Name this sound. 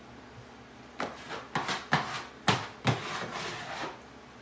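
wallpaper smoother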